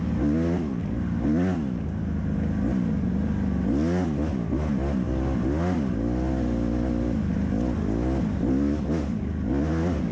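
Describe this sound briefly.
Dirt bike engine under hard riding, its pitch rising and falling over and over as the throttle is opened and closed.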